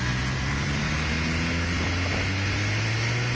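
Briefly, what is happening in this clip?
Steady wind noise on the microphone over roadside traffic noise.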